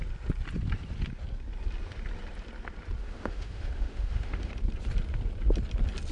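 Mountain bike riding down a rough trail: wind buffeting the microphone as a steady low rumble, with scattered clicks and rattles from the tyres and bike over the surface.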